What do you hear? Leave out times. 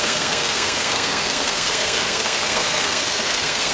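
A thin waterfall pouring into a pool, splashing steadily.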